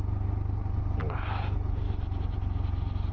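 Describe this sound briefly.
Motorcycle engine running steadily while riding, a constant low drone, with several short gusts of wind rushing over the microphone.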